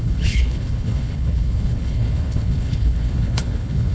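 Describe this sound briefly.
Steady low outdoor rumble.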